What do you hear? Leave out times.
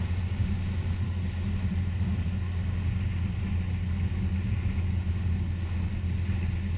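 Boat engine running steadily under way, with rushing wind and water.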